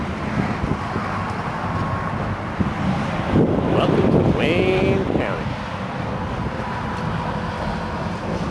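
Wind buffeting the microphone over a steady rush of road traffic, with a short snatch of voice about halfway through.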